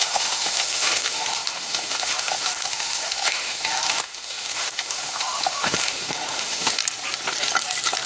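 A fried egg sizzling in a hot frying pan: a steady crackle dotted with many small pops, dipping briefly quieter about halfway through.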